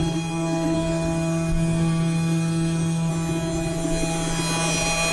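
Genmitsu 4040 Reno CNC router's spindle motor running at a steady speed, an even hum with several higher steady tones above it.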